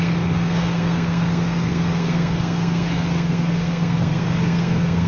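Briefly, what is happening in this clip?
A steady low machine hum of one unchanging pitch, with a few faint light taps.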